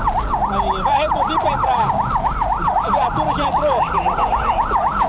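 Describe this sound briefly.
Police car siren in a fast yelp.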